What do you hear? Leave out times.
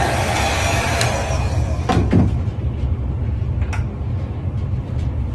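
Handheld electric hot-air blower running steadily over a wet acrylic pour painting.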